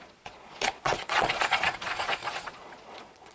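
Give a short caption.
A big spoon stirring brownie mix with eggs, oil and water in a plastic mixing bowl: irregular scraping strokes against the bowl, coming in bunches.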